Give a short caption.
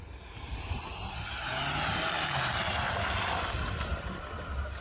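Jeep Grand Cherokee SUV revving in repeated bursts as it ploughs through mud, the engine pitch climbing and falling back with each burst.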